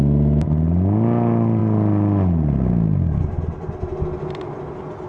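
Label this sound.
car engine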